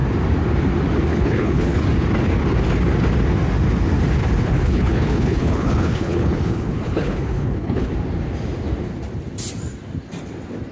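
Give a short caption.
R62A subway train pulling into an elevated station and braking to a stop.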